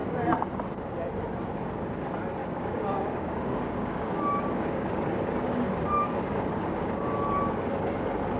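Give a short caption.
Diesel engine of a DAF 2800 heavy tractor unit running low and steady as it crawls along hauling a wide load.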